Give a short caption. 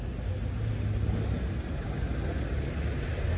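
Road traffic noise.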